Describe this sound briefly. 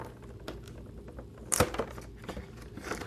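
Cardboard toy box and clear plastic tray being handled and opened: scattered clicks, scrapes and rustles of cardboard and plastic.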